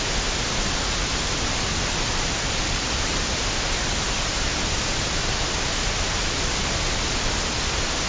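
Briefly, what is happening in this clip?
Steady white noise: an even, unchanging hiss with no other sounds in it.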